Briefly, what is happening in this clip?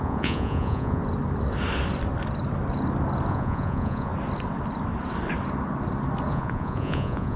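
Evening insect chorus: a steady high-pitched trill.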